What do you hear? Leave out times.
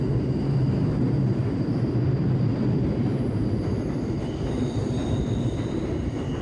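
New York City subway 6 train running along the station platform with a steady low rumble.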